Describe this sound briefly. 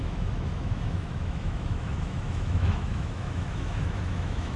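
Scania S650's 16.4-litre V8 truck running with its cement tanker, a steady low engine and road rumble.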